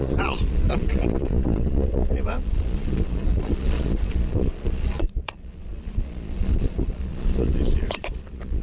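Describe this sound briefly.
Wind buffeting the camera microphone on a moving motor boat, over the steady hum of the boat's engine.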